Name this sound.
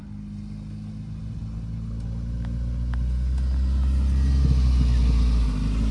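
car engine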